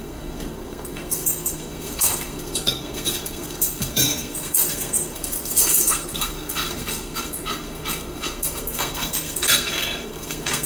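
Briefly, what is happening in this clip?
Fork clicking and scraping on a plate, with chewing and mouth sounds in scattered clusters, over a steady low hum.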